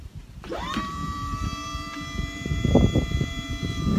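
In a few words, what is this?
forklift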